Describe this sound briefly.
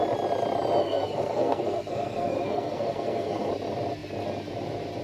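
Hoover automatic washing machine drum in its high-speed spin, making a loud rumbling noise with a whine.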